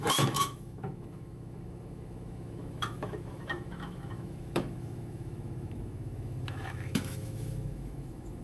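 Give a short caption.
Wooden clothes hangers clacking against one another and a metal closet rail.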